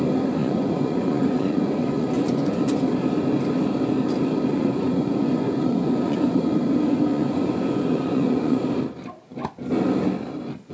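Propane burner of a refractory-lined shop-vac foundry furnace running with a steady, even noise, which cuts off suddenly about eight and a half seconds in. Near the end a fast, uneven pulsing follows.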